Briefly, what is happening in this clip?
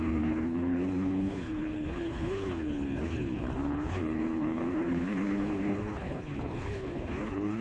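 2021 Husqvarna FC 250's single-cylinder four-stroke engine ridden hard on a motocross track, the revs climbing and dropping back again and again as the throttle is opened and closed.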